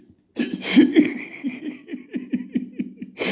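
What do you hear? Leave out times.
A man laughing theatrically in rapid 'ha-ha' pulses.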